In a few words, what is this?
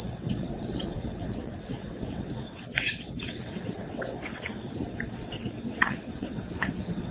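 cricket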